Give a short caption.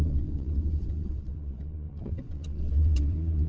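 Car's engine and tyre noise heard from inside the cabin while driving.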